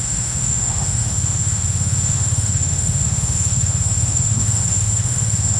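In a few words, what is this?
insects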